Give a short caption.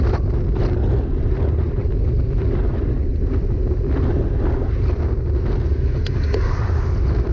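Steady heavy wind rumble on the microphone of a camera riding on a moving bike, with frequent small clicks and rattles and a few brief whooshes that swell and fade.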